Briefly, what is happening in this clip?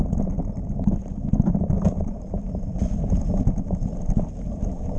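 Mountain bike descending a rough dirt trail, heard from a handlebar-mounted camera: a continuous rattle and clatter of the bike and its mount over the bumpy ground, with tyre noise on dirt. A steady high-pitched whine sits above it.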